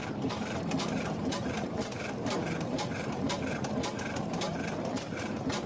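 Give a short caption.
Farrar & Trefts single-cylinder oilfield gas engine running slowly.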